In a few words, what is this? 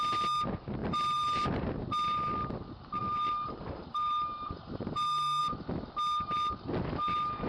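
reversing alarm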